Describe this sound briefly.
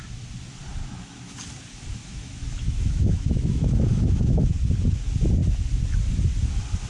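Outdoor lakeside ambience: an uneven low rumble.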